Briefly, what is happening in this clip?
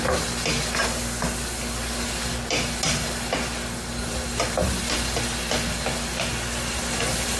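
Wooden spoon stirring vegetables and shrimp in a nonstick pot over a low sizzle.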